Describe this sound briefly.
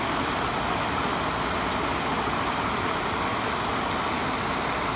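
Spring water gushing out from under a rock ledge and splashing into a shallow creek pool: a steady rushing and splashing.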